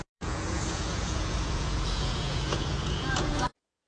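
Loud low rumbling noise on a phone recording, dropping out briefly just after the start and cutting off suddenly a little before the end.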